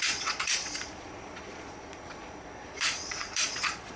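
Handheld butane kitchen torch clicking as its igniter is triggered, failing to light: a quick run of sharp clicks near the start and another about three seconds in.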